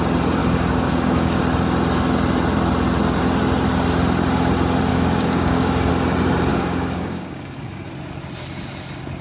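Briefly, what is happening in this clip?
Fire tanker truck's engine running hard to drive the water pump while its roof nozzle sprays, a loud steady hum.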